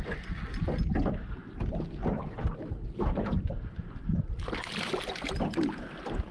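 Small waves slapping against an aluminum boat's hull in short, irregular knocks, with wind buffeting the microphone. A louder rush of noise comes about four and a half seconds in.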